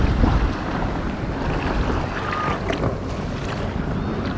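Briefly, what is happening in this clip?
Wind buffeting the microphone over the wash of small waves.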